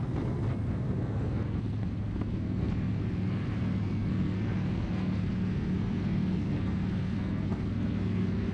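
Harley-Davidson Dyna Street Bob's V-twin engine running at a steady cruising speed on the road, with a steady rush of wind and road noise over it.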